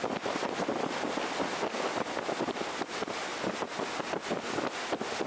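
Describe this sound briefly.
Wind buffeting the microphone in irregular gusts over the rush of water along the hull of a moving tour boat.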